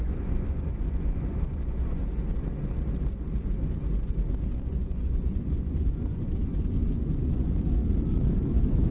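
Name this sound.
jet airliner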